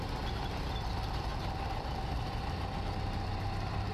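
An engine idling steadily, a low rumble with a constant hum over it.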